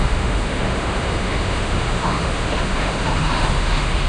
Sec., Dunhua S. Rd., Da’an Dist. - Outside shopping mall
Outside shopping mall, Taxi call area
Sony PCM D50+ Soundman OKM II